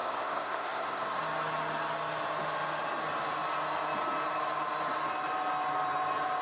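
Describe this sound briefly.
Horizontal band sawmill running, its band blade sawing lengthwise through a large log with a steady whine and hiss.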